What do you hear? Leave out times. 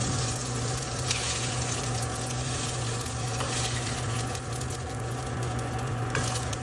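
Butter and oil sizzling steadily in a hot cast-iron skillet as pollock filets are lifted out with a metal spatula.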